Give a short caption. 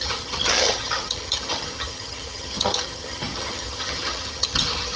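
A computer mouse clicking now and then as points are placed.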